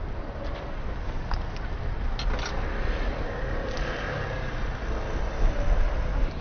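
Outdoor street ambience: a steady low rumble of traffic or wind, with scattered small clicks and faint voices in the background.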